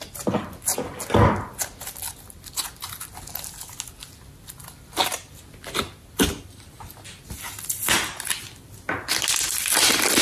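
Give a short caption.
Hands squeezing and folding glossy slime, giving irregular sticky crackles and pops.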